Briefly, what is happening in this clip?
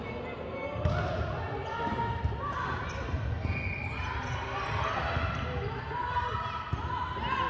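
Indistinct voices of players and onlookers calling across a large, echoing sports hall, with balls thudding on the wooden court now and then.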